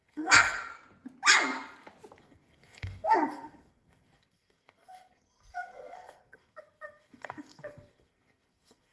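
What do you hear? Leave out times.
Three-week-old Australian Labradoodle puppies barking.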